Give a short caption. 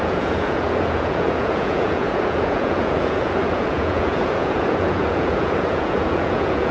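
A steady rushing noise outdoors with a low rumble underneath.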